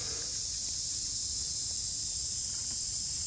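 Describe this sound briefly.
Steady, high-pitched insect chorus droning without a break, with a few faint knocks.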